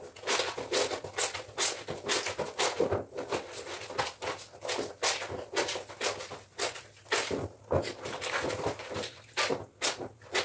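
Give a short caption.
Soapy clothes being scrubbed by hand in a basin: many short, irregular rubbing strokes of wet fabric.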